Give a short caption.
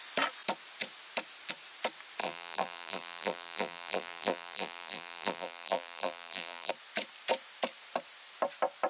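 Wooden pestle pounding garlic, chilies and lemongrass in a wooden mortar to make a chili paste. A few scattered knocks come first.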